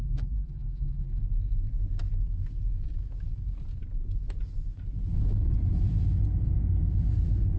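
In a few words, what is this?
car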